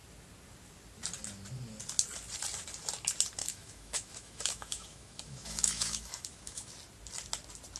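Paper towel crinkling and rustling in the hands in quick, irregular crackles, starting about a second in.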